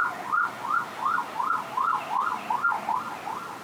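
A faint siren sweeping quickly up and down, about three sweeps a second, fading out about three and a half seconds in.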